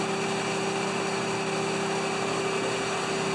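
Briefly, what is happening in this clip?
John Deere LX178 lawn tractor's liquid-cooled twin-cylinder engine running steadily as the tractor drives.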